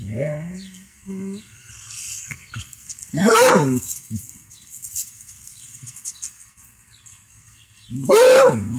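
Redbone Coonhound barking at an unfamiliar object, a wire grill brush: two loud barks, one about three and a half seconds in and another near the end.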